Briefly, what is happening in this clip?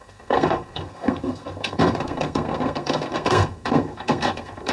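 Plastic clicks, knocks and rattles as the control panel of a Matsui portable air conditioner is fitted back into the top of its plastic casing and pressed into place.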